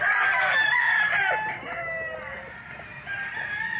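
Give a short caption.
Chickens calling.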